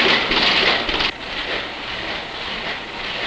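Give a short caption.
A machine clattering steadily in a fast, even rhythm, with a few sharp clicks.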